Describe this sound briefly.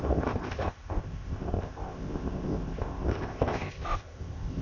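Strong, gusty wind buffeting the camera's microphone: a loud, uneven rumble that surges and dips.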